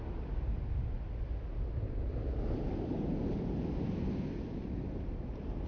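Ocean surf breaking and washing up a sandy beach, with a louder wave crashing about two and a half seconds in. Wind rumbles on the microphone.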